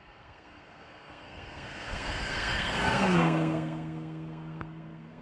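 Mitsubishi Lancer Evolution rally car at full speed on a snowy gravel stage. Its engine grows louder as it approaches, then passes about two and a half seconds in with a sharp drop in pitch, and its steady engine note fades as it goes away. Near the end, the engine of the next rally car is heard approaching.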